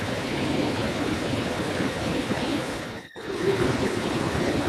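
Electric model trains running on a tabletop layout: a steady running noise of wheels on track, which cuts out briefly about three seconds in.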